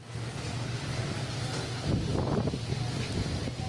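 Strong northeast-monsoon (amihan) wind buffeting the microphone, a steady low rumble with a rushing hiss over it.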